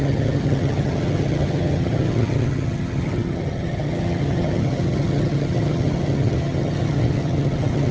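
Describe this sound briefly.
Cessna 150L's four-cylinder Continental O-200 engine and propeller running steadily during the climb-out after takeoff, a loud, even drone heard from inside the cockpit.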